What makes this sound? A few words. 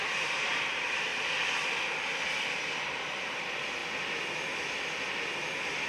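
jet airliner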